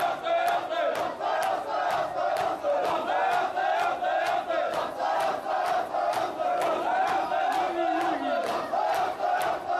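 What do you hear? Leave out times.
Shia mourners performing matam: a crowd of men chanting loudly in unison while open hands strike chests in a steady, repeated rhythm of sharp slaps.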